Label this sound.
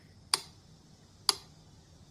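ticking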